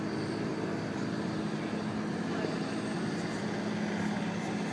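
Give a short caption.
Steady rush of a large propane flame burning under a metal dish, with a murmur of crowd voices behind it.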